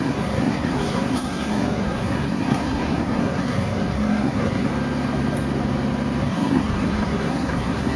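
Rear-loading garbage truck's diesel engine running steadily at idle, with a few sharp knocks as a wheeled trash cart is tipped into the hopper and set back down.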